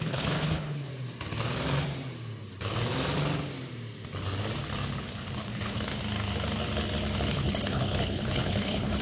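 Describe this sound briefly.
Jonga's Nissan engine, running bare out of the vehicle.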